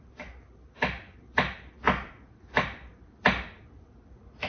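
Kitchen knife chopping cooked carrots into small cubes on a cutting board: about seven sharp chops, roughly two a second, with a short pause before the last one.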